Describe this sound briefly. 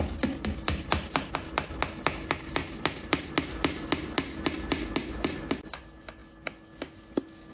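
Knife cutting through a baked chocolate cake in an aluminium baking tin.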